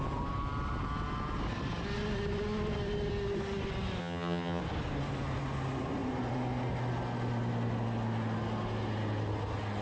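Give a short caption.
KZ shifter kart's 125cc two-stroke engine heard onboard during a lap, revving up and down through its six-speed gearbox. The pitch climbs on the straights, drops quickly at the shifts and off the throttle, and settles low through a slow corner before rising again.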